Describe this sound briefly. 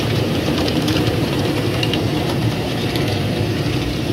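N-scale model freight trains running past on the layout: a steady small-motor whir with fine, rapid clicking of the tiny metal wheels on the rails.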